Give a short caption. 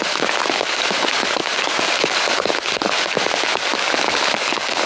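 Heavy rain falling steadily, a dense patter of many individual drops striking a surface close by.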